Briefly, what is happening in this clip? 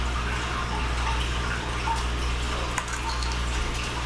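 Light clinks and taps of a small glass seasoning bowl and a basting brush against a roasting pan as seasonings are sprinkled over a whole raw chicken, over a steady low hum.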